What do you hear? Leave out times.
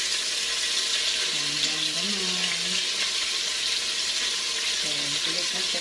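Marinated chicken drumsticks sizzling steadily in hot oil in an Instant Pot's stainless steel inner pot on the sauté setting, browning, with metal tongs scraping and turning the pieces.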